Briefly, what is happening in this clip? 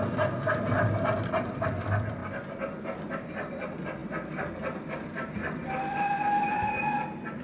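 Model GWR 57XX 0-6-0 pannier tank locomotive in O gauge, its Zimo DCC sound decoder playing a steady beat of steam exhaust as it runs with a train of wagons.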